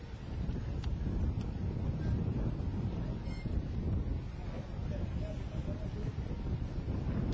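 Wind buffeting the microphone: a loud, uneven low rumble throughout.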